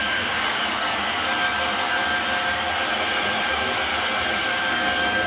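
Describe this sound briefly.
Hand-held hair dryer running continuously, a steady whine over its rushing airflow, as it dries a freshly bathed small dog's coat.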